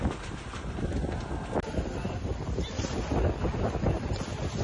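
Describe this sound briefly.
Fire hoses spraying water into a burning building: a steady rushing noise with a low rumble and many short crackles and pops, with wind buffeting the microphone.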